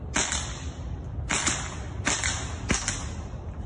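Suppressed AR-style rifle firing four shots at an irregular pace, each a sharp crack with a short trailing echo. The reports are subdued enough to be likened to a pellet gun.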